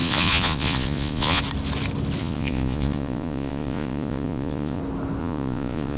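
Shovel blade pushed into grassy turf with the foot, crunching and tearing through roots and soil to dig a plug; the crunching stops about three seconds in.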